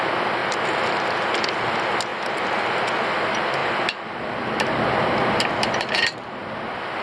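Steady rushing noise with hand-tool clicks and taps on the outboard's lower unit: one sharp click about halfway through, then a quick run of several more clicks.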